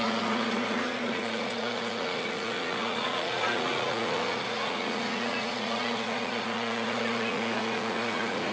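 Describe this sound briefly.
A portable fire pump's engine running flat out at a steady, droning pitch while it drives water through the attack hoses.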